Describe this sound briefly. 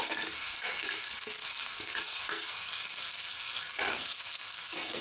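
Chicken pieces frying in a hot frying pan with a steady sizzle. A metal spatula scrapes and knocks against the pan now and then as the fried chicken is tipped into the onion, tomato and sauce mixture and stirred.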